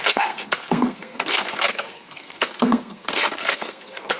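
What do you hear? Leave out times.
Nerf N-Strike Elite Retaliator dart blaster being primed and fired over and over.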